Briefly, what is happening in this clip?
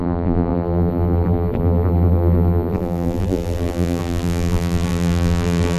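Riding noise from a Suzuki Burgman 400 scooter on rain-soaked roads: a loud, steady low rumble of wind and road noise.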